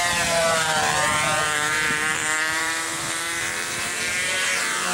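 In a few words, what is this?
engine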